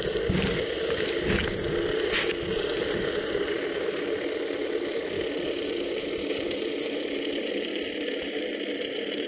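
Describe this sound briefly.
Underwater noise picked up by a camera on a steel anchor's chain as it is dragged across a muddy seabed: a steady hum with scattered low knocks and scraping.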